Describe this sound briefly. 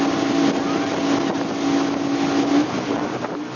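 Yamaha outboard motor running steadily at speed while towing an inflatable ride, with the rush of the wake and wind buffeting the microphone.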